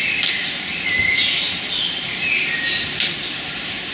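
Birds singing in short chirping phrases, with two sharp clicks: a small one about half a second in and a louder one about three seconds in.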